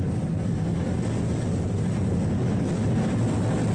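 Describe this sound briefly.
Inside a KTM-5M3 (71-605) tram under way: the steady low hum of its DK-259G3 traction motors and wheels running on the rails.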